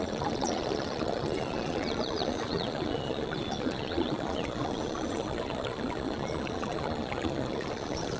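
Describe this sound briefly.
Outdoor jungle ambience: a steady rushing hiss with scattered short, high bird chirps and whistles over it.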